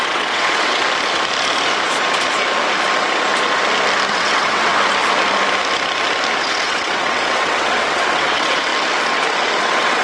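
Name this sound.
diesel engine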